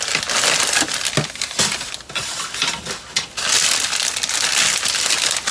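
Clear plastic packaging crinkling and rustling as it is handled, with irregular small crackles throughout, faint.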